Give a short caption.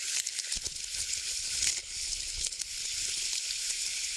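White water pouring over a river weir, a steady loud rush and splashing heard right at the water surface.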